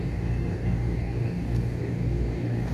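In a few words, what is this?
throw line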